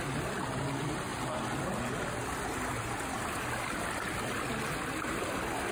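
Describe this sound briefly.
Steady running water of a man-made rock stream, trickling over stones.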